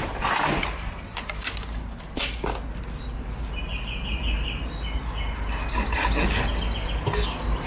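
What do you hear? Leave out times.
Silky folding hand saw cutting through a dead wooden pole.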